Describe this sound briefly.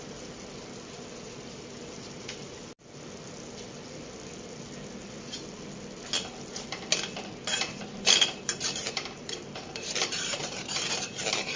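Spatula stirring and scraping through a thick sauce simmering and sizzling in a steel wok, with clinks of the utensil against the pan.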